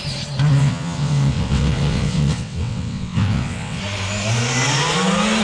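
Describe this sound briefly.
Rally car engine at full load, its pitch climbing and dropping in steps through gear changes as the car passes at speed.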